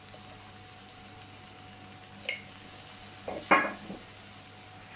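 Potato pieces frying gently in oil in a pressure cooker pan on a gas stove, a faint steady sizzle, with a light click about two and a half seconds in and a brief cluster of metal clinks against the pan about a second later.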